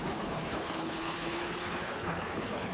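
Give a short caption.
A car drives past close by on a wet, slushy winter road.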